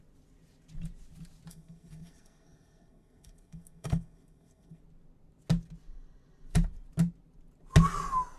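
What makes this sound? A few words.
plastic wrapper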